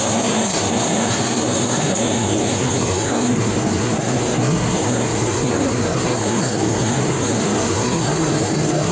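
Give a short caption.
Steady rushing noise, even and unbroken, with no distinct events.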